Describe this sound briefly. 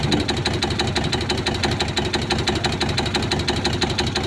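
Isuzu four-cylinder diesel engine running unevenly, with a steady rhythmic knock. The limp comes from a worn number 2 bearing shell.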